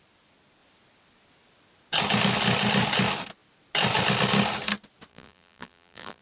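Black domestic sewing machine stitching in two fast runs, about a second and a half and then about a second long, each a rapid even clatter of the needle mechanism; a few light clicks follow near the end.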